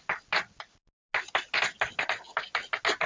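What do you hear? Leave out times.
Chalk writing on a blackboard, played sped up: a quick, irregular run of faint taps and short scratches.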